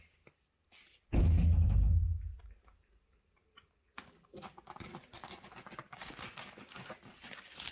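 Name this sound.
kitten scratching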